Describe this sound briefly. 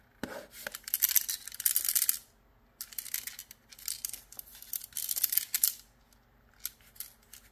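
Hands working with tools and wiring: scattered clicks, scrapes and rustling, busiest in two stretches early and mid-way, over a faint steady low hum.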